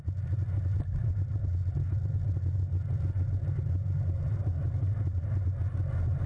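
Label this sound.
wind noise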